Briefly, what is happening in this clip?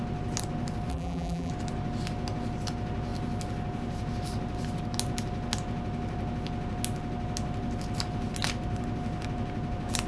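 Scattered small crackles and ticks of a paper decal backing sheet being handled and peeled away from vinyl letters, over a steady background hum with a faint constant tone.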